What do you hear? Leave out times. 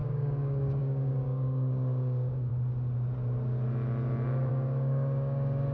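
In-car sound of a Mazda MX-5 race car's four-cylinder engine running hard, its pitch climbing and dropping through several gear changes.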